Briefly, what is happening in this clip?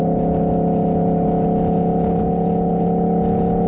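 Motorcycle engine running at a steady cruising speed, its pitch held level with no revving or gear changes, over a low rush of wind noise.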